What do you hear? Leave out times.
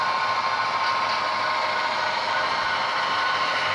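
HO scale model passenger train running along the track, a steady whir of wheels on rail and motor with a faint wavering whine, getting gradually louder as it comes closer.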